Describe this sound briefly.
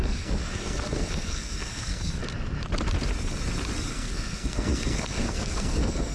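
Wind buffeting a mountain bike's camera microphone during a fast descent, over the tyres running on a dirt singletrack and the bike rattling and knocking over small bumps.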